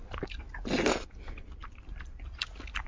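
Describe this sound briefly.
Close-miked eating sounds: a person slurping a milky dessert off a wooden spoon, about six loud slurps, with wet chewing clicks in between and a steady low hum underneath.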